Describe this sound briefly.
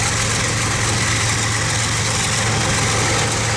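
GE ES43BBi diesel freight locomotives running under power, mixed with the steady road and wind rumble of a car driving alongside them.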